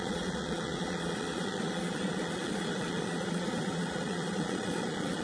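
Handheld gas blowtorch burning with a steady hiss, its flame heating the seized diesel vaporiser fitting on the exhaust to free it.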